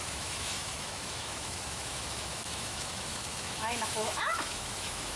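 Meat sizzling on a charcoal kettle grill, a steady hiss, with a single sharp click about two and a half seconds in.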